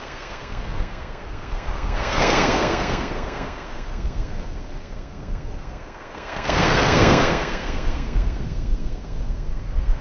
Sound of the waves, Very hot weather, In the beach
Zoom H6 XY
馬祖列島 (Lienchiang), 福建省 (Fujian), Mainland - Taiwan Border